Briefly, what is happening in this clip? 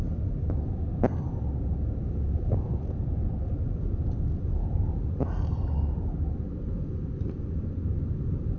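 Steady low rumble of a car driving, heard from inside the cabin: engine and tyres on the road. A few short clicks come through now and then.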